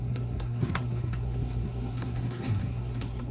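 Monofilament fishing line rigged with hooks being fed by hand into a plastic bucket: light rustling and scattered small clicks, over a steady low hum.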